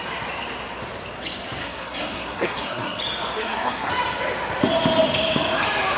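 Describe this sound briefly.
A basketball dribbled on a hardwood gym floor.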